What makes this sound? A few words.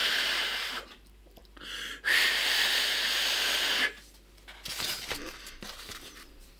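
chewing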